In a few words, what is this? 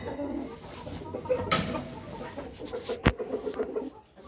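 rooster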